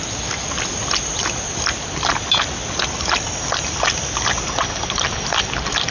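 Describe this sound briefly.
A dog lapping and eating soup from a shallow bowl.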